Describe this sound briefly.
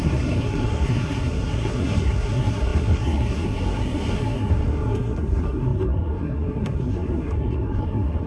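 Steady road and engine rumble heard inside a moving car's cabin.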